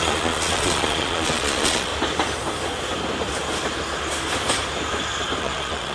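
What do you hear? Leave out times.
Train wheels rolling and clacking over rail joints, with some wheel squeal and a low rumble, the whole sound fading steadily as the train draws away.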